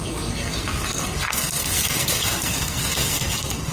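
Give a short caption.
Dry firewood sticks rustling and clicking as a bundle is handled and set down.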